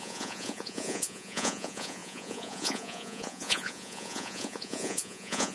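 Water dripping from soaked Indian jujubes draining in a stainless-steel colander: scattered irregular drips, a few a second.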